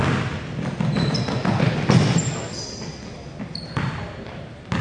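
Basketball game in a gym: the ball thudding on the floor several times and sneakers giving short, high squeaks on the court, with players' voices.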